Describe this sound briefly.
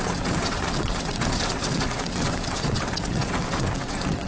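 Storm wind outdoors: a steady rushing noise with frequent irregular low thumps and crackles.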